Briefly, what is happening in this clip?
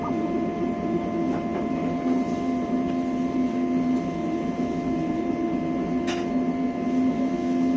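Homemade CoreXY conveyor-belt 3D printer printing: its stepper motors whine in tones that shift with each move, over a steady hum. A few brief chirps stand out.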